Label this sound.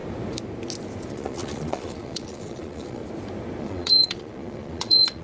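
battery charger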